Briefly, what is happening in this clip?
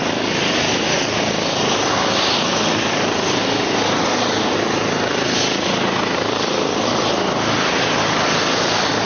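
Airbus H135 helicopter's twin turbine engines and main rotor running steadily.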